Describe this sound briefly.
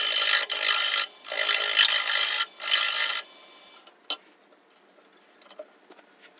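Bowl gouge cutting a green spalted beech bowl blank spinning on a wood lathe, a steady shearing hiss of shavings coming off.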